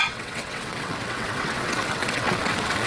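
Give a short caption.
Food sizzling on a barbecue grill: a steady crackling hiss.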